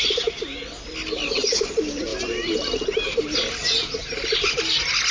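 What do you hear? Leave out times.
Pigeons cooing in low rolling notes, with small birds chirping over them.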